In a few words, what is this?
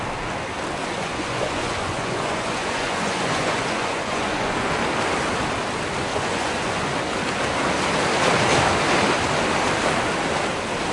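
ocean waves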